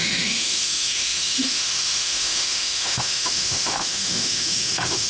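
Compressed-air blow gun blowing a steady hiss, cleaning dirt off the top of a removed fuel tank, with a few light knocks in the middle and toward the end.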